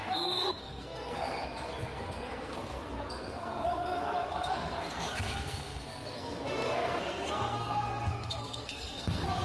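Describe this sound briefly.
Futsal ball being kicked and struck on an indoor court, echoing in a large sports hall, with indistinct shouting from players and spectators.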